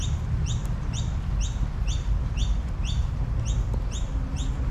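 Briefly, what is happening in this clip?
Steady rain falling.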